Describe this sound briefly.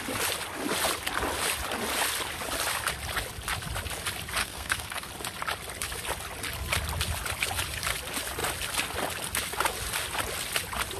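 Water splashing and sloshing with a steady rumble of wind on the microphone.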